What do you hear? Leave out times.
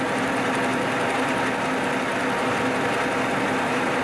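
Milling machine cutting a steel block with an end mill, giving a steady machining noise over a constant motor hum. The cut is taking extra clearance into the part.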